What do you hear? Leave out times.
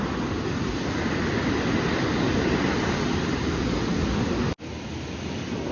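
River water rushing, a steady, even rush without any rhythm.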